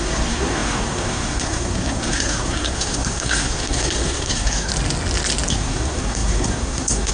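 Crisp, cheese-topped potato crust crackling and squishing as a baked potato roll is squeezed and torn open by hand. A run of small crackles comes through, with a couple of sharper cracks about seven seconds in.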